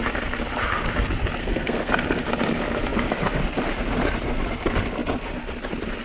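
Mountain bike on loose, rocky trail: tyres crunching over gravel and stones with a dense run of small clicks and rattles, over a low rumble.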